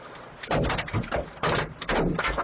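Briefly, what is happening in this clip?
Large hailstones pelting hard surfaces in a dense, irregular clatter of hits.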